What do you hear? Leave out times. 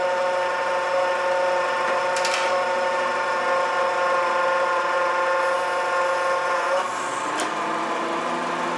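Running 2011 Honda CR-V engine bay with a loud, steady whine from its failing AC compressor.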